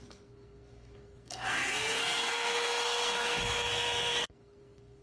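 Revlon 2-in-1 blow-dryer brush switched on: its fan motor spins up with a slightly rising whine and runs with a loud rush of air for about three seconds, then cuts off suddenly. A couple of soft handling clicks come before it.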